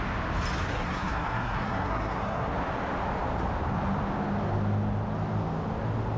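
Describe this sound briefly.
Road traffic passing on a busy multi-lane street, a steady rush of tyres and engines.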